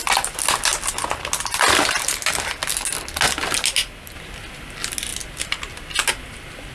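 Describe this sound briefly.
Plastic packaging crinkling and crackling while a doll and its small accessories are handled and unwrapped, with many sharp plastic clicks.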